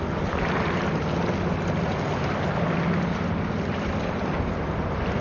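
Container ship passing, its engine giving a steady low drone, over a wash of water noise and wind on the microphone.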